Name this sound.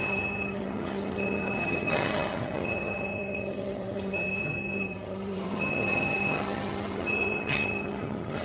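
goods lift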